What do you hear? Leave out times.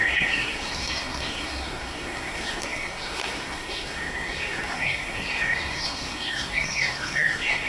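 Birds chirping and twittering faintly in short scattered phrases, over a low steady background noise.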